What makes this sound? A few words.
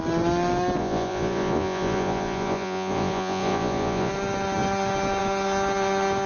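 model aircraft engine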